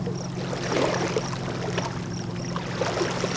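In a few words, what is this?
water waves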